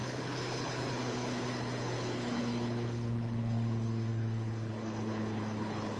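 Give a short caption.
Bombardier Challenger business jet's two rear-mounted turbofans running at taxi power: a steady jet whine and rush with several tones.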